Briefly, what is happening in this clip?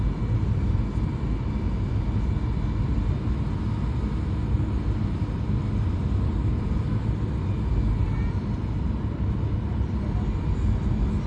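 Steady airliner cabin noise during the descent to landing: a low engine and airflow rumble with a faint steady whine above it, heard from inside the cabin.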